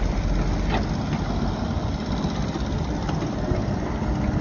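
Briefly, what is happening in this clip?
Caterpillar hydraulic excavator's diesel engine running steadily under load while it digs and loads earth into a dump truck.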